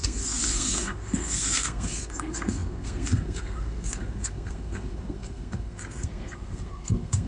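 Hands rubbing and smoothing a sheet of paper laid on a silicone baking tray: faint paper rustling, with two brief swishes in the first two seconds and light scattered taps after.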